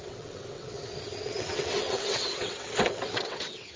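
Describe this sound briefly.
Axial AX10 radio-controlled rock crawler's electric motor and gearbox whining steadily as it creeps up and over a log.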